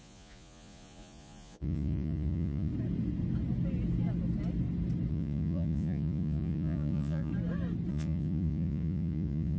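Jet airliner cabin noise during landing: a loud, steady rumble of engines and rushing air with a low hum, starting abruptly about one and a half seconds in after quieter airport apron sound.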